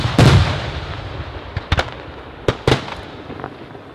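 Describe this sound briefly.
Fireworks display by Senatore Fireworks.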